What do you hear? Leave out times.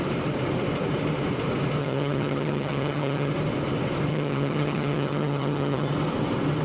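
PE250×1200 jaw crusher running with no rock in it, its flywheels turned by V-belts from an electric motor. It makes a steady mechanical running noise with a low hum and no crushing impacts.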